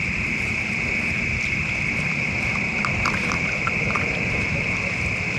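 Steady night insect chorus, a continuous high trill, over a low rumbling hiss. A short run of faint clicks comes a little past halfway through.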